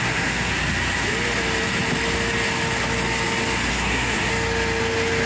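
Steady drone of running machinery, with a steady whine that sets in about a second in and holds.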